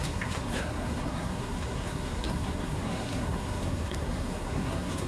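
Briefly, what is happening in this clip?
Close-miked eating: crunchy bites and chewing of raw leafy vegetables (lalapan), a steady run of sharp mouth clicks and crunches throughout.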